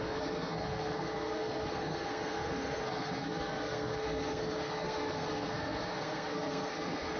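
MultiPro MMAG 600 G-TY inverter welding machine switched on and idling, not welding: its cooling fan running with a steady hum and a faint steady whine.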